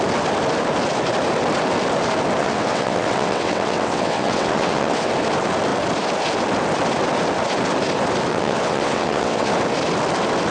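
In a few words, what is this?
train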